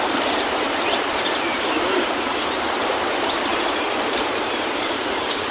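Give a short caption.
Steady rushing of flowing river water, with faint, scattered high bird chirps over it.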